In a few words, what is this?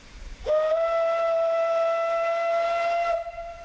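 steam whistle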